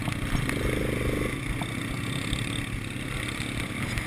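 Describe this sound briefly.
Quad bike engine running while being ridden over a dirt track, the throttle repeatedly opened and eased off so that the engine note keeps rising and dropping back.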